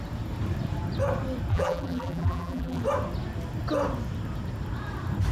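A dog barking off-screen, four short barks spread over a few seconds, with a sharp click near the end.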